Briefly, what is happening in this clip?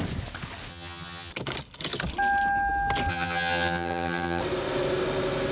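Keys jangling and rattling.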